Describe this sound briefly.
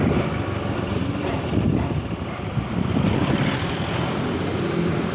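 A motor vehicle's engine running steadily, with road and wind noise, as the vehicle travels along a street.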